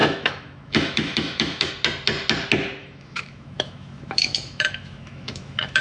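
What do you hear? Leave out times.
Claw hammer tapping an Allen key used as a punch to drive the pad retaining pin out of a Dodge Charger Hellcat's four-piston rear brake caliper.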